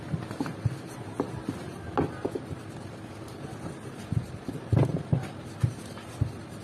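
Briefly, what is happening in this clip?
Wooden rolling pin rolling out flour dough on a round wooden board: a soft rubbing, with a few sharp knocks of the pin against the board.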